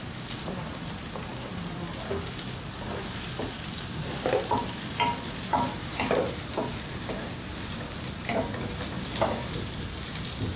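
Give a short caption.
Garlic and onion sizzling in oil in an aluminium pan, stirred with a wooden spatula that scrapes and knocks on the pan now and then.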